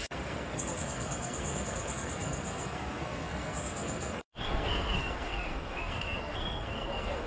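A steady hiss of outdoor ambience with rapid, very high chirping trills. After an abrupt cut about four seconds in, a bird gives a series of short warbling calls.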